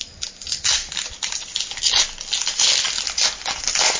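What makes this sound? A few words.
booster pack wrapper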